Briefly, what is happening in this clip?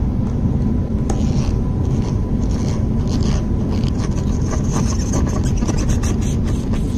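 Hand screwdriver driving a brass screw through a cork foot into an end-grain wooden cutting board.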